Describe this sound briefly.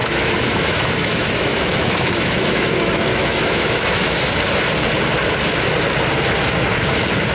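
A Bobcat compact track loader running as it pushes track ballast.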